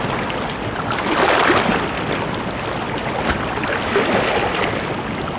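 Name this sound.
waves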